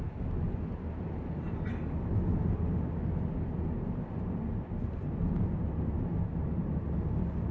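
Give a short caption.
Volkswagen Transporter T6 van driving at a steady pace, heard from inside the cabin: a steady low engine and road rumble.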